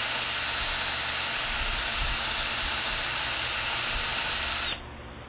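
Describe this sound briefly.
20-volt cordless drill with a socket on the flywheel nut, running at a steady speed to turn the mower engine over, with a steady high whine.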